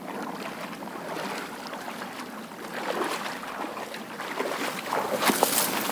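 Outdoor water ambience of splashing and lapping, with a stream of small crackles and rustles that grows louder and busier near the end.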